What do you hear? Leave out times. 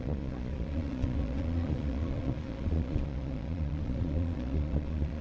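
Disneyland Mark VII monorail running along its beam, heard from inside the cabin: a steady low rumble with a constant hum tone from the drive.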